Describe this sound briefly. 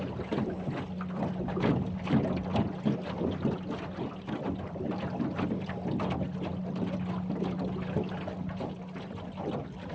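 Small aluminum fishing boat under way at low speed, a motor giving a steady low hum. Water laps and slaps irregularly against the aluminum hull.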